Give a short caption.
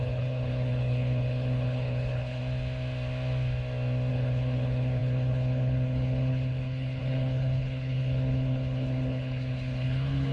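Honda GX50 50cc air-cooled four-stroke outboard motor running under way, its engine speed stepping up a few times.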